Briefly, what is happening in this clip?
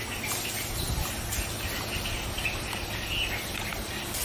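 Wild birds chirping and calling on and off over a steady outdoor background hiss.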